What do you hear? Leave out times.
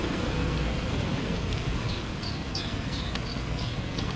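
Outdoor ambience: a steady low rumble like distant road traffic.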